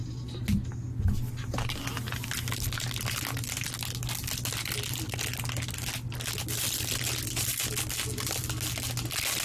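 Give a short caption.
Foil wrapper of a baseball card pack crinkling and tearing as it is opened by hand.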